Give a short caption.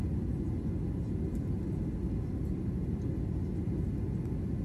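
Steady low drone of engine and airflow noise heard inside the cabin of an Airbus A320neo, unchanging throughout, with a faint steady whine above it and a few faint clicks.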